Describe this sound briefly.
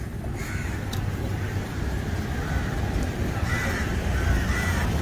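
A heavy cleaver chopping yellowfin tuna into chunks on a wooden block.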